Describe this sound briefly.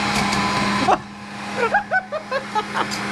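Electric centrifugal juicer's motor running with a steady whir.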